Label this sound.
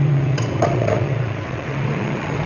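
dishes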